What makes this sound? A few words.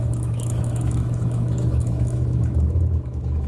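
race car engine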